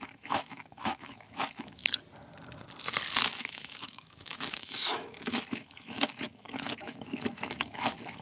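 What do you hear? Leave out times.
Close-miked crunching and chewing of a crispy hash brown waffle: rapid crisp crunches throughout.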